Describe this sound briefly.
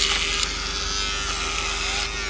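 Cordless electric razor buzzing steadily as it shaves off a beard.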